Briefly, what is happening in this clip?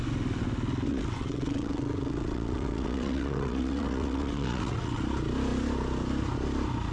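KTM EXC-F 350 single-cylinder four-stroke enduro motorcycle engine running loudly under load, its pitch rising and falling continually as the throttle opens and closes.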